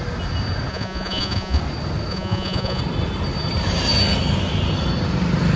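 Road traffic: motorcycles and other vehicles running past in a steady rumble, with a few brief high-pitched tones.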